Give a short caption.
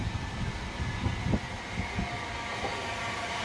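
Class 387 Electrostar electric multiple unit approaching.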